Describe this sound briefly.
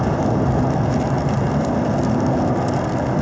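A 2017 Camaro SS 1LE's 6.2-litre V8 pulling steadily at about 4,000 rpm, heard from inside the cabin over a constant hiss of tyres on wet track.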